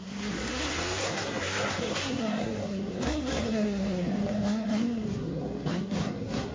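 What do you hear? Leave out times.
Off-road competition vehicle's engine revving hard over and over, its pitch repeatedly rising and falling, under load climbing a steep dirt slope. Many sharp cracks and clicks run through it.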